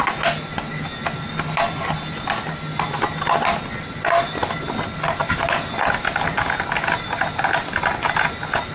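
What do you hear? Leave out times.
Irregular small clicks, taps and scrapes of a steel screwdriver working at the hard plastic case of a Makita BL1813G 18 V battery pack, prying it apart.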